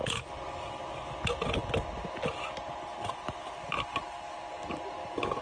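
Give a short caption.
Handling noise.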